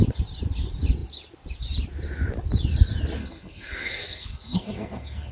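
Savanna goats bleating faintly and intermittently, over a low rumble of wind on the microphone.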